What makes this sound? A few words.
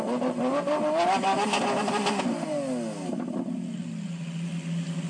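sports car engine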